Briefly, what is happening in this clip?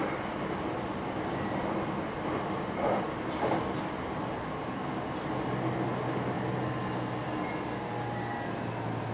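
Six-car electric train running, heard from inside the front car: a steady running rumble with the wheels clacking over rail joints now and then.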